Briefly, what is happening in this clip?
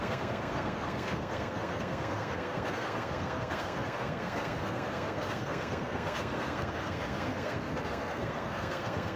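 Passenger train running at speed, heard from an open coach doorway: wheels rumbling on the rails and wind rushing over the microphone.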